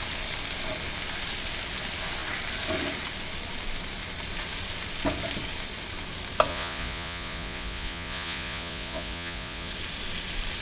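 Blackened snook fillets sizzling in hot oil and butter in a frying pan, with a few light clicks of a metal spatula against the pan as the fillets are turned.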